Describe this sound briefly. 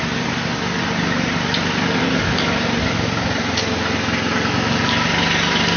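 A steady mechanical hum with a low drone, growing slightly louder. Over it, a few sharp crunchy clicks from people chewing crisp fried shrimp toast.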